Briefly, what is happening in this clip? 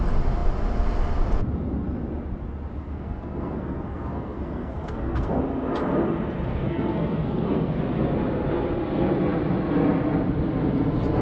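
Outdoor city street ambience.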